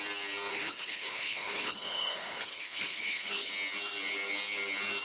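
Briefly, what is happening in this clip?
Cordless angle grinder grinding the edges of sheet steel to clean them up, working in repeated short passes, its motor whine dipping and rising as the disc bites the metal.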